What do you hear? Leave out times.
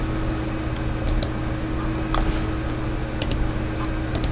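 Irregular clicks of a computer mouse and keyboard, a dozen or so scattered short clicks.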